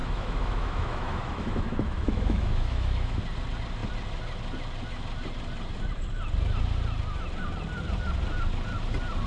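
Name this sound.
car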